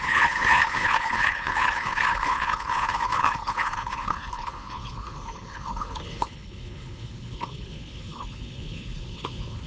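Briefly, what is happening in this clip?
1Zpresso hand coffee grinder cranked steadily, its burrs crunching coffee beans in a fast, rattling rhythm with two brief breaks.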